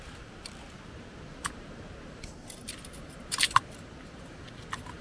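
Brass UCO candle lantern being handled and set on a stone: a few sharp metallic clicks and taps, with a quick cluster of clicks a little past halfway as the loudest.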